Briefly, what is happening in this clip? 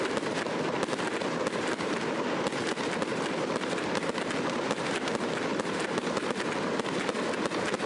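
Large fireworks display: aerial shells and rising comets going off in a dense, continuous barrage of bangs.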